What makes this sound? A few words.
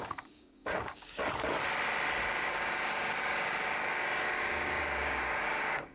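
pressure washer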